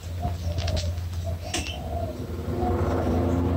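Portable fridge switched on as the load for a battery discharge test, running with a steady low hum that grows louder about two and a half seconds in. Faint short cooing notes repeat in the background.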